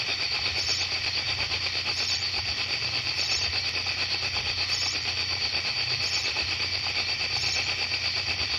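Night chorus of crickets, a fast, even pulsing trill, with a higher call coming back about every second and a half and a steady low hum underneath.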